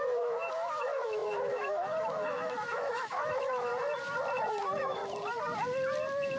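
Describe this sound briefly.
A pack of porcelaine scent hounds baying and howling continuously, many voices overlapping, as they run in full cry on a scent during a wild boar hunt.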